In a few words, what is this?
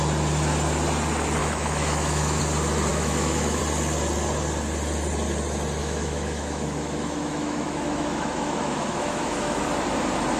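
train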